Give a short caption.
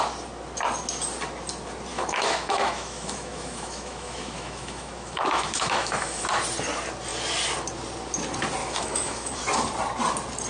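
Two Boxer dogs, a puppy and an adult, play-fighting over a chew toy.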